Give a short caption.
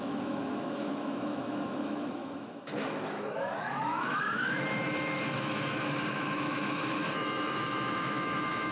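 Electric rice mill grinding rice into flour: a steady machine whine.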